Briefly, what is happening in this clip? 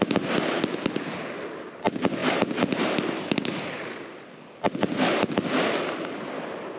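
Jekyll and Hyde 320-shot compound firework cake firing: waves of rapid sharp bangs as the shots launch and break, with short lulls between volleys.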